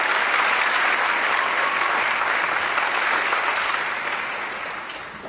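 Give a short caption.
Large concert-hall audience applauding.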